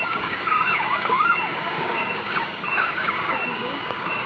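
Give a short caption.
The electric motor and geartrain of an RGT RC rock crawler whine, the pitch rising and falling with the throttle, as it drives through a shallow rocky stream over the steady rush of running water.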